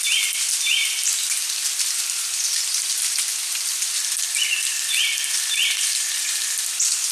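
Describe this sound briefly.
Night-time insect chorus: a steady high shrill hiss.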